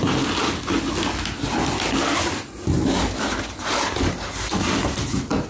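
Plastic wrapping on a boxed electric tandoor rustling and crinkling faintly as hands handle it, in short irregular bursts.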